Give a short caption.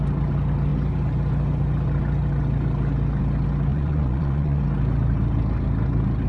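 Small outboard motor pushing a skiff, running steadily.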